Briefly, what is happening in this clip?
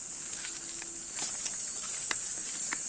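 A steady, high-pitched night chorus of crickets, with a few faint footsteps on grass.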